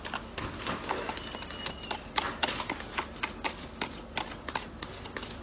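A deck of chakra oracle cards being shuffled by hand: a run of quick, irregular card clicks and flicks, several a second.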